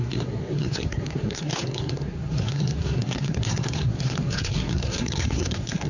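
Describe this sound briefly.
Crunchy snack chips being bitten and chewed up close to the microphone, a run of sharp irregular crunches, over a steady low hum.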